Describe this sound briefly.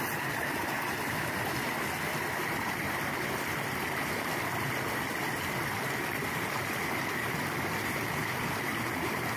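A small stream running steadily over a shallow riffle: an even, unbroken rushing of water.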